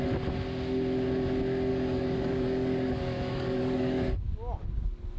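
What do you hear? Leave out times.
Outboard motor of a small speedboat running hard at planing speed, its steady hum drifting slightly in pitch, over wind and the rush of the hull through choppy water.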